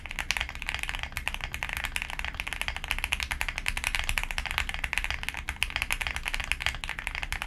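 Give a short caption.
Continuous typing on a Meletrix Zoom65 Essential Edition mechanical keyboard with lubed Gateron Oil King linear switches and PBT keycaps.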